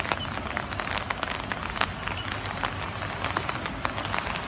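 Steady rain, with many irregular sharp ticks of individual drops hitting leaves and nearby surfaces over a soft hiss. A low steady rumble sits underneath.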